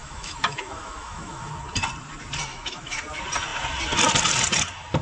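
Hand ratchet clicking in short runs, with scattered clinks of metal tools on a car's front suspension and a louder noisy stretch of about a second, some three and a half seconds in.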